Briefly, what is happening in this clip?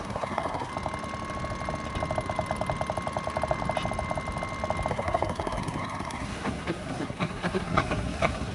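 Electric sailboat winch hoisting the mainsail.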